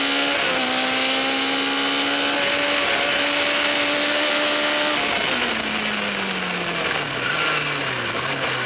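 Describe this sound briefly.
Engine of a Skoda-engined Lola single-seater race car heard on board at racing speed. Its pitch climbs repeatedly under acceleration and drops at gear changes and lifts.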